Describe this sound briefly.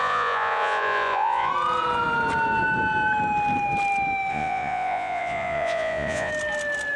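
Emergency-vehicle sirens from a fire engine and police cars sounding together in overlapping rising and falling wails.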